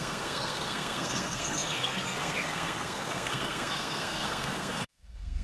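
Jungle ambience: a steady hiss of background noise with faint, scattered bird chirps, cutting off abruptly about four and a half seconds in. A low rumble then starts to swell near the end.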